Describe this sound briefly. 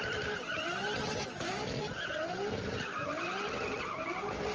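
MK4 Toyota Supra's 2JZ straight-six doing a burnout.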